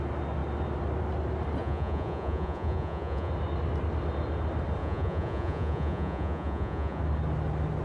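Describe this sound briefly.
CSX freight train's diesel locomotives, an ES40DC and a C40-8W, approaching: a steady low rumble that slowly grows louder. Late on, a brief pitched horn note sounds over it.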